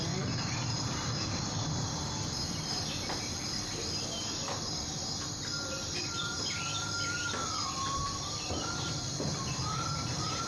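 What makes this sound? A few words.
insects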